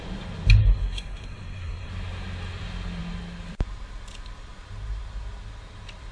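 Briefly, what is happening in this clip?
Hand tools and metal parts being handled on an engine's valve cover: a few separate sharp clicks.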